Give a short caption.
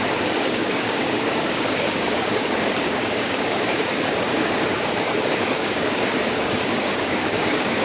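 Shallow rocky stream flowing over stones: a steady rush of running water.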